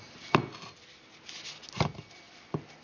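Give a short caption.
Rag wiping the steel outer cup of a CV joint, with about five sharp knocks as the cup and axle bump the wooden workbench while being handled.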